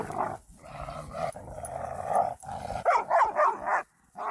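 Dogs play-fighting: a long stretch of growling, then a quick run of barks about three seconds in and one more near the end.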